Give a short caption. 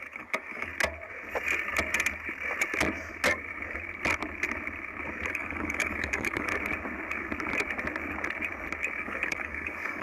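Mountain bike rattling and knocking over a rough dirt trail, picked up by a handlebar-mounted camera.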